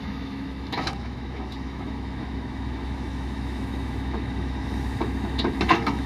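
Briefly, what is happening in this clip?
Bobcat E55 mini excavator's diesel engine running steadily as the machine works its boom, arm and bucket.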